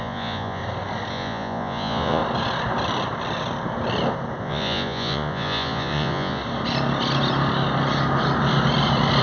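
A flock of monk parakeets chattering, with many short, harsh high calls coming irregularly throughout, over a steady low drone like a distant engine.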